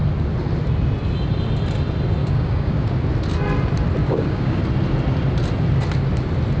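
Steady low rumble of city traffic from the streets around, with a brief higher-pitched tone about halfway through.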